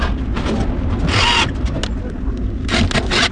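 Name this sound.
cordless drill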